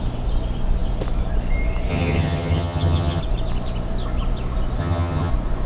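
Songbirds chirping in quick series of short high notes, most of them in the middle, over a steady low rumble.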